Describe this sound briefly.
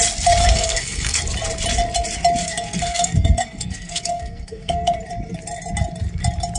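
A sheep's neck bell clanking irregularly as the sheep grazes and walks, ringing on one steady note, with scattered clicks.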